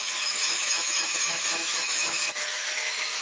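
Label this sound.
angle grinder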